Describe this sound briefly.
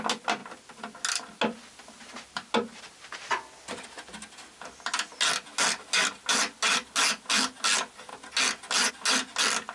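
Hand ratchet working loose small imperial bolts on sheet-metal fixings.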